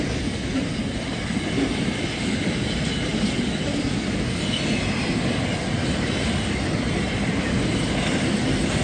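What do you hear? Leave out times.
Freight train diesel locomotive horn: one short blast.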